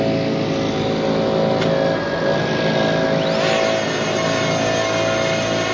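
Lawnmower engines drone steadily in the background. About three seconds in, the Fimi X8 Mini's motors spin up with a rising whine, and its propellers then hum steadily at a high pitch as it lifts off from the pad on auto takeoff.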